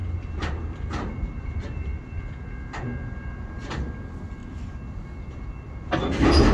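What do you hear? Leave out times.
Freight train tank cars creeping almost to a stop on the rails.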